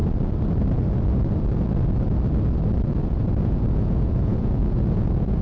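Airliner cabin noise during the landing roll: a loud, steady low rumble of the engines and the wheels rolling on the runway.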